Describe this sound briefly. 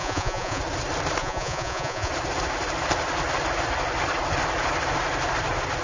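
Steady blizzard wind noise, an even rushing that never lets up, with a few faint sharp clicks scattered through it.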